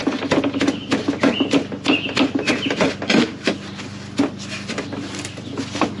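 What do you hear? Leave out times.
Hands working ceramic packing material into a cut-open Flowmaster muffler case: scattered irregular clicks, taps and rustles.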